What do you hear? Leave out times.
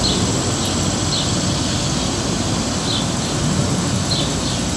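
Outdoor garden ambience.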